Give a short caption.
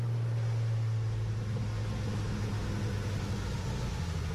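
2022 Suzuki Hayabusa's 1340 cc inline-four with a small aftermarket eBay exhaust, running on a dyno.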